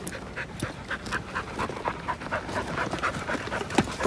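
A herding dog panting quickly and faintly, about five breaths a second.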